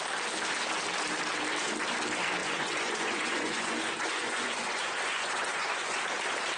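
Crowd of a few dozen people applauding steadily after a dance.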